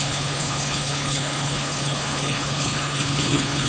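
A faint, steady low hum over a hiss of background noise.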